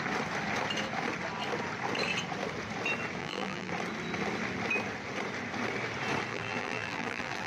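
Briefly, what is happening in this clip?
Ice chunks clattering and knocking against a large metal pot as a long paddle churns a batch of mango milkshake with milk, in repeated irregular strokes, over a steady background hubbub.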